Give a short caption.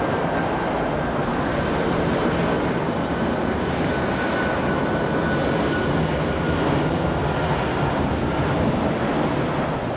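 Jet engines of Boeing 747 airliners flying low on landing approach.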